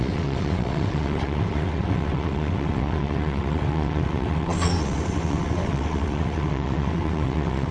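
Cummins ISL9 diesel engine and ZF Ecolife automatic transmission of a NABI 40-SFW transit bus running steadily while the bus is under way, heard from inside the bus. Three brief rattles or clicks cut through the drone, about halfway and near the start and end.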